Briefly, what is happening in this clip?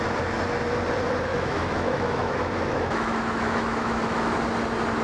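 Steady drone of heavy diesel machinery running continuously, the concrete pump and volumetric mixer truck pumping concrete.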